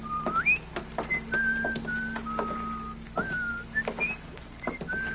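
A person whistling a slow tune: a string of held single notes with small slides between them. Light scattered clicks and a faint steady hum lie underneath.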